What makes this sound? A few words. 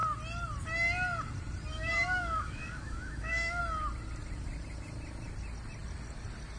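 animal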